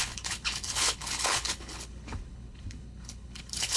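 Glossy trading cards slid and flicked through by hand in short rustling swishes, the loudest about one and a half seconds in.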